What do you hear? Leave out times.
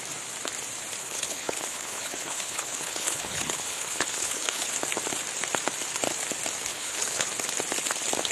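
Rain falling on forest foliage and leaf litter: a steady patter with many separate drops tapping irregularly on the leaves.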